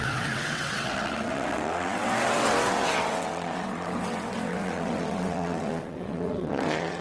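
Two drag cars, a Corvette and an Audi hatchback, launching off the start line: a brief tire squeal, then the engines rev up with rising pitch to the loudest point about two and a half seconds in. The pitch drops at a gear change, holds steady, and climbs again near the end.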